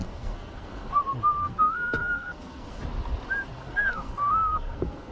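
A person whistling a short tune: a few short notes, one held note, then a few notes that rise and fall, over steady wind and water noise.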